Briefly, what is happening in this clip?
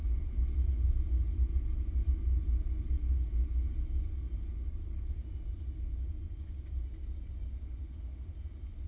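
Porsche 911's flat-six engine and tyres on a wet road, heard from inside the car as a steady low rumble.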